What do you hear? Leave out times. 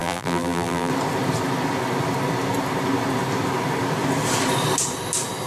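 Steady fan-like hum of running kitchen machinery.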